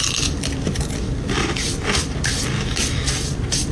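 Close handling noise: a short crackling rustle just after the start, then a few scattered sharp clicks, as a hand moves near the phone's microphone.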